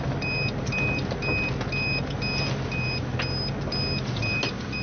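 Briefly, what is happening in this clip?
Cabin noise of a 4x4 driving slowly on a rough dirt track: a steady low engine drone with occasional knocks and rattles.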